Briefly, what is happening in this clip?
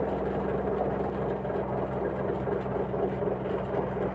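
Steady running noise of a passenger train heard from inside the coach, a constant low hum under an even rumble.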